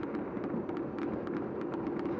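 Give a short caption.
Fireworks and firecrackers going off all around in a continuous racket.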